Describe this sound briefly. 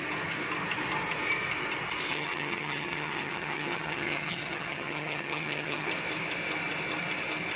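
Napkin paper folding machine running steadily.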